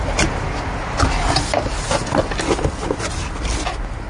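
A cardboard box being cut open with a utility knife and its flaps pulled open: a string of short cardboard scrapes and taps, the sharpest about a second in.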